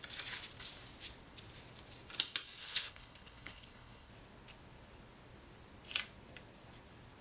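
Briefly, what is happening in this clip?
A sheet of origami paper being handled, folded and creased by hand.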